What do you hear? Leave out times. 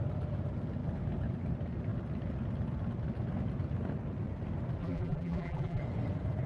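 Engines of a line of touring motorcycles riding past one after another, a loud steady rumble whose pitch shifts as each bike goes by.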